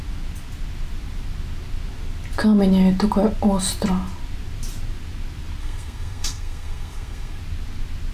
cave, Studenice, Slovenia - summer, words
Poljčane, Slovenia, 2 August 2015